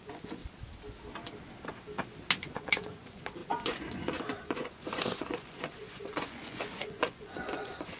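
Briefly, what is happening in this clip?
Open wood fire crackling.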